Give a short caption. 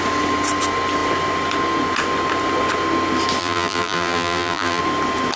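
Handling of an airsoft Desert Eagle pistol: scattered light clicks and knocks of its parts.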